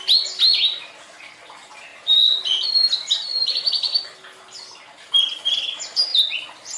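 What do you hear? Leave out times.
Tledekan songbird singing.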